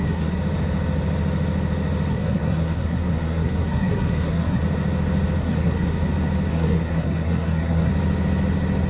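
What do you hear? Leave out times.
Diesel railcar engine and running gear heard from inside the passenger cabin of a Kashima Rinkai Railway 6000-series car.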